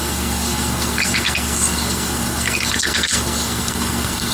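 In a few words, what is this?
parrot beak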